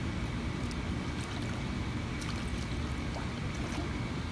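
Light water splashing and lapping as a swimmer in a pool moves her legs during a handstand and lets them sink, with a few faint splashes in the second half, over a steady low rumble.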